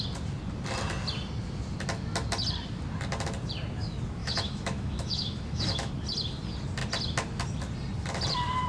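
Small birds chirping again and again in short high calls, some falling in pitch, over a steady low outdoor rumble.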